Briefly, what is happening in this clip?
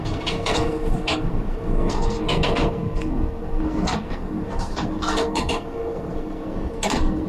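Steady machinery hum in an overhead crane cab.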